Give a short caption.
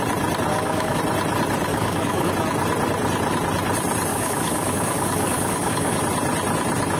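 Truck diesel engine idling steadily, a continuous even running sound.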